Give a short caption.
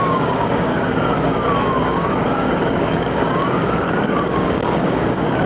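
Police car siren wailing, its pitch sliding up and down over and over.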